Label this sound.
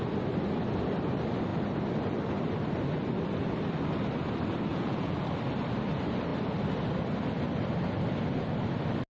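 stream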